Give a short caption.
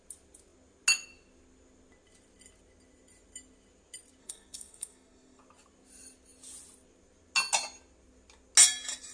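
Stainless steel bowls clinking against one another and against the countertop as lentils and almonds are tipped from small bowls into a larger one.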